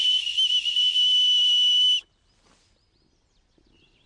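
A whistle blown once: a shrill, breathy tone that wavers slightly in pitch, held for about two and a half seconds, then cut off sharply.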